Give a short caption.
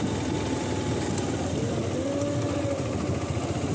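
Motorcycle engine running close by, a steady low rumble.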